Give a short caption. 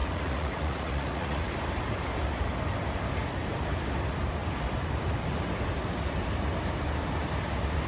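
Freight train cars rolling along an elevated rail viaduct: a steady, unbroken rumble of wheels on rails.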